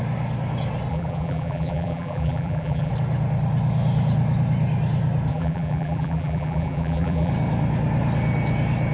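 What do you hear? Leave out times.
Low, steady drone of a distant 2TE10 diesel locomotive's two-stroke engines, slowly growing louder as it approaches. Scattered short high chirps sound over it.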